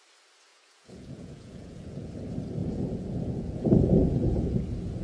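Rain with thunder: a faint, steady rain hiss, then about a second and a half in a loud, low thunder rumble breaks in and builds, loudest about three and a half seconds in.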